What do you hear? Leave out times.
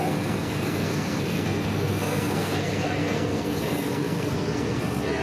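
Steady hum and rumble of workshop machinery, unchanging throughout, with voices murmuring underneath.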